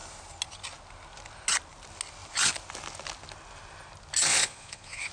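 Ferro rod (fire steel) being struck: three main sharp scrapes, a second or two apart, the last the longest and loudest, with a few faint ticks between, throwing sparks onto shredded waxed-string tinder to light a campfire.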